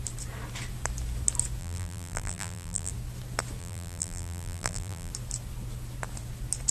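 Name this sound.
clicks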